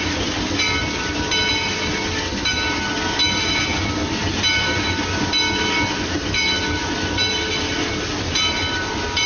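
Steam train running with a steady rumble, its bell ringing in an even rhythm about once every three quarters of a second.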